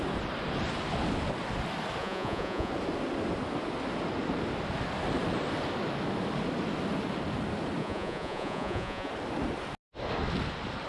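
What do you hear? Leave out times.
Whitewater rapids rushing loudly around a kayak, with water splashing close by and wind buffeting the microphone.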